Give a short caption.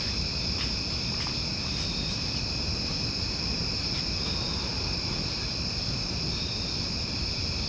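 Steady chorus of insects: a continuous high-pitched trill with a fainter, lower trill and a softly pulsing line between them, unchanging throughout.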